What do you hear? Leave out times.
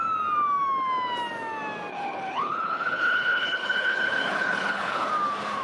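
Fire truck sirens wailing, slowly rising and falling in pitch, with more than one siren overlapping.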